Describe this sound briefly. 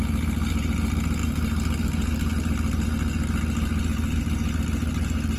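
A 1998 Jeep Grand Cherokee's 5.9 L (360 Magnum) V8 idling steadily and loud through an open exhaust cutout, warming up after a cold start.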